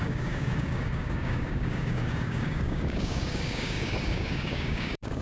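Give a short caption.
Steady rush of wind buffeting the microphone, mixed with road and engine noise from riding through city traffic.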